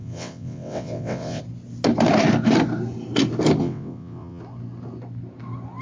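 A VHS cassette being handled and pushed into a VCR's front slot, with a run of clicks and clunks as the loading mechanism takes the tape, loudest about two seconds in, over a low steady hum.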